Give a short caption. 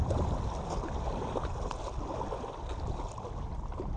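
Wind buffeting the microphone in a heavy low rumble, over small waves lapping against a rocky shoreline.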